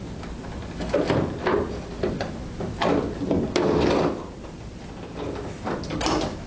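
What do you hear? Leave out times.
Plastic push clips on a Dodge Ram's fan shroud cover being pried out with a flathead screwdriver: a string of irregular pops, clicks and knocks.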